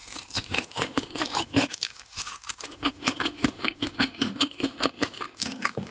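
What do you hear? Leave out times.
Close-up crunching and chewing of deep-fried skewered food. The fried coating crackles in many quick, crisp crunches, with a few short pauses between bites.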